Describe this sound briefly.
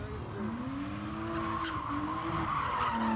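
Car engine revving hard.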